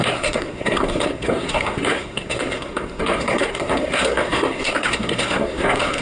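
Footsteps crunching and scuffing over debris on the floor: a string of irregular crackling clicks.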